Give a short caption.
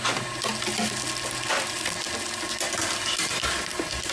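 Number-plate making machinery at work: a motor-driven foil roller and lever press, with irregular sharp clicks and clacks of metal over a steady low motor hum.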